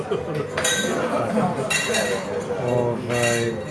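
Restaurant dining-room bustle: cutlery and dishes clinking, with a few sharp clatters and voices talking in the background.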